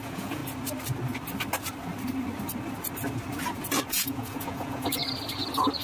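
Chopped vegetables are tipped into a kadai on a gas stove with two sharp clinks about three and a half seconds in. A faint sizzle starts in the pan about a second later. Small kitchen clicks and a steady low hum run underneath.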